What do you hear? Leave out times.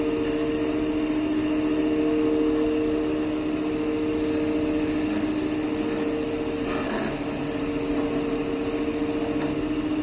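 Wood lathe running with a steady hum, and a pulsing overtone, while a turning tool works the spinning wood.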